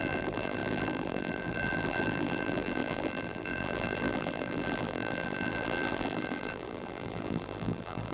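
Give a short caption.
Freight train of autorack cars rolling past at a level crossing: a steady rumble and clatter of wheels over the rails.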